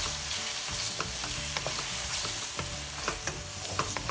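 Onion-tomato masala with dry spices sizzling in oil in a pan while a wooden spatula stirs it, with a steady hiss broken by frequent short scrapes and taps of the spatula against the pan.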